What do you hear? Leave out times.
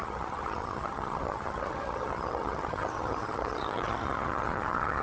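Outdoor garden ambience: faint bird calls over a steady background hum.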